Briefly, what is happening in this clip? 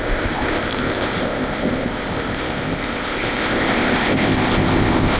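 Sea waves washing over a rocky shore.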